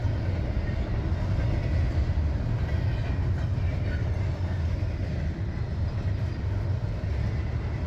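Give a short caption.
Double-stack intermodal well cars rolling past at trackside: a steady low rumble of steel wheels on rail with some clicking over the rail joints, easing briefly a few times.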